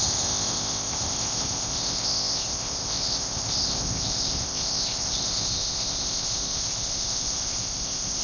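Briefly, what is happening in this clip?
A steady, high-pitched chorus of cicadas singing in the trees.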